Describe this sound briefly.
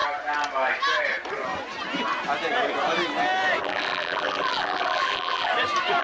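Football crowd in the stands, many voices talking and shouting at once in a steady babble, with no single speaker standing out.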